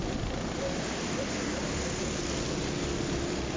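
Engines of several small racing cars running as they lap an oval track, a steady mixed din with one engine's drone standing out more clearly in the second half.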